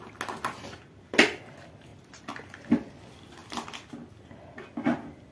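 Whole raw chicken being cut into pieces with a knife on a metal tray: irregular clicks, knocks and cracks from the blade, bones and tray, the sharpest about one and a half seconds in.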